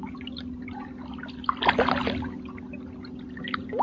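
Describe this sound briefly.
A hooked kokanee salmon splashing at the water's surface beside a kayak as it is led to a landing net.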